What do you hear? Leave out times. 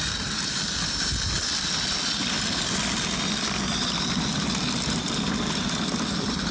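A 16mm-scale live-steam Roundhouse D-class Garratt running, its exhaust chuffing through a Summerlands Chuffer exhaust enhancer, with steam hissing.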